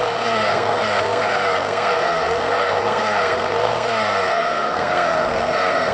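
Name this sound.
chainsaw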